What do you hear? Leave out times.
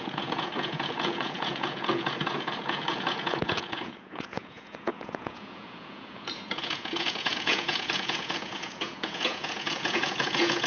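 Sewing machine stitching a zip onto cotton fabric: a fast, even clatter of needle strokes.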